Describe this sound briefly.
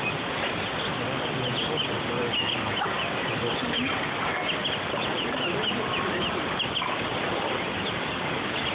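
Ducklings peeping faintly: many short, high chirps in quick, irregular succession.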